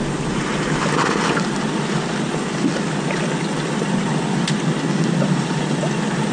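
Sea water lapping and sloshing gently against the side of a drifting boat, with a light knock or two.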